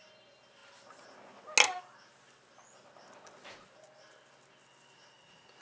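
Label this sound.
scissors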